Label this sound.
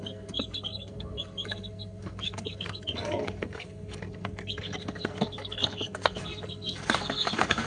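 chick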